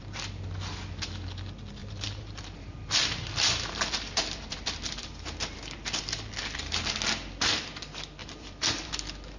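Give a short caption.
Baking paper crinkling and rustling under hands as raw ground-beef patties are pressed flat on it, with many irregular soft crackles and taps.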